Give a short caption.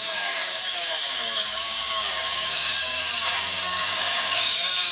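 Handheld rotary tool with a thin cut-off wheel grinding into the sheet-metal fender to trim the snorkel hole: a high whine with a grinding rasp, its pitch sagging as the wheel bites under load.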